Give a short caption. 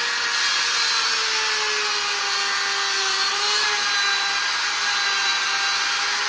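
Electric plunge router with a straight bit running at high speed, cutting a hinge mortise into a wooden door jamb.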